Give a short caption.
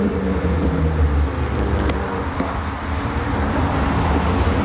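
Electric bike's hub motor whining steadily under low wind rumble on the microphone.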